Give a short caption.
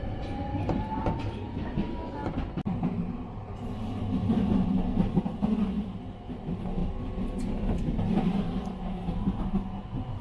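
Toden Arakawa Line tram running along its track.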